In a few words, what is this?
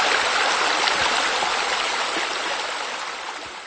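running water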